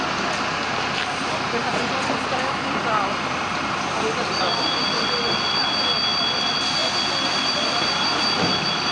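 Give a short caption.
Busy bus-stop street noise with a Karosa B 961 articulated city bus's diesel engine running close by.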